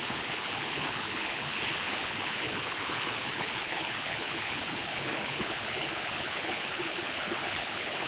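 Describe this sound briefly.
Steady rushing of flowing water, even throughout, with a steady high-pitched hiss over it.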